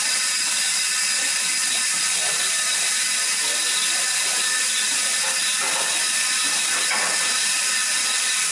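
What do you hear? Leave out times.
Steady hiss of steam blowing off from the safety valves of a Stroudley A1 'Terrier' 0-6-0 tank locomotive standing in steam, a sign of full boiler pressure.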